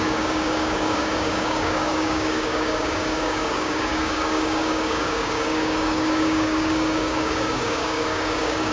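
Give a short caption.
Prife iTeraCare THz health blower running steadily: a hair-dryer-like rush of fan air with a steady hum under it.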